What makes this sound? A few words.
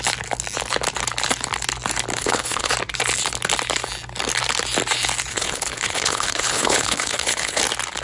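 plastic bag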